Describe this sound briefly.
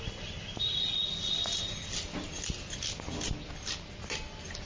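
Flat metal spatula stirring and separating chow mein noodles in hot water in an iron kadai, giving scattered clicks and knocks against the pan.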